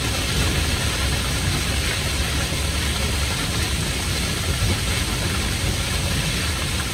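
Water falling down a stone water-wall feature and splashing into a swimming pool, an even steady hiss, over a steady low rumble.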